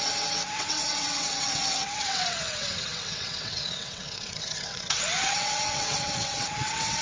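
Corded angle grinder grinding down a multitool's steel jaws with a steady high whine. It is switched off about two seconds in and its pitch falls as the disc winds down. It is started again about five seconds in, and its whine rises back up to full speed.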